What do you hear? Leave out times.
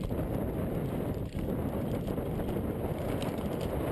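Mountain bike, a Mondraker Kaiser downhill bike, descending a rocky gravel trail at speed: tyres rumbling and crunching over loose gravel, with the bike rattling over bumps and wind buffeting the microphone.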